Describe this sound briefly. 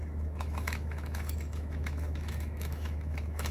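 Plastic clicking of a 3x3 Rubik's Cube's layers being turned by hand, a quick, irregular run of small clicks. The turns carry out the last-layer edge permutation algorithm that finishes the solve.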